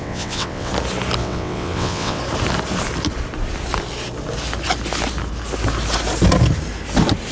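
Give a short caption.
A car engine running.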